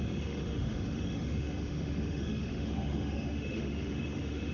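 Cabin noise of an Airbus A320-214's CFM56-5B turbofan engines at takeoff thrust in the initial climb, heard inside the cabin at a window over the wing: a loud, steady rumble with steady whining tones above it.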